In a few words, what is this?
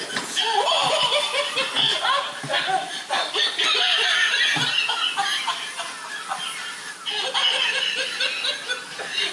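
laughter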